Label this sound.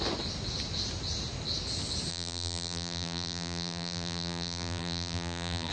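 insect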